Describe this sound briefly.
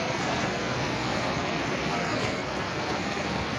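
Muddy floodwater rushing across a paved road: a loud, steady rush of churning water.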